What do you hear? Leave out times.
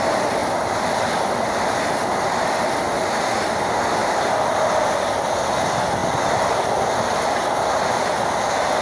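Two coupled ICE high-speed train sets passing a station platform at speed.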